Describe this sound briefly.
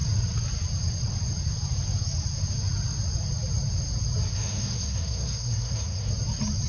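A steady, high-pitched insect chorus droning at two pitches.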